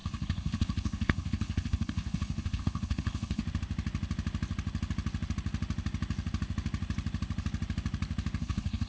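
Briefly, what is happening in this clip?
Yamaha XT660Z's single-cylinder engine running steadily through a Dominator exhaust with the medium dB killer fitted.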